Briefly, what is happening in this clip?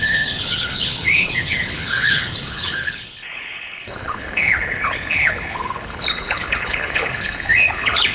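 Several songbirds chirping and singing, with repeated fast trills.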